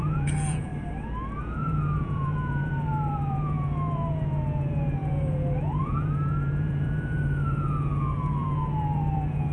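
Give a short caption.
Emergency vehicle's siren wailing, heard from inside the cab while driving.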